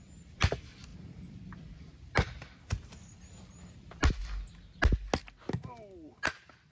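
A thrown tomahawk striking wood: about eight sharp, woody knocks at irregular spacing as it hits the log target and the firewood and clatters among the logs.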